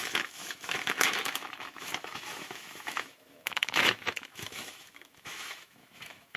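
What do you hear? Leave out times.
Paper crinkling and rustling as an envelope and the mailed items inside it are handled and opened. The sound comes and goes.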